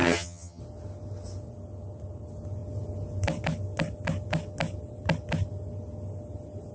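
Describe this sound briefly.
Handling noise from a phone held close to its microphone.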